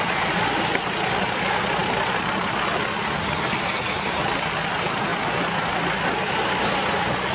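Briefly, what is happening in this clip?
Go-kart engine running steadily under throttle, heard from onboard the kart, a continuous drone with no pauses.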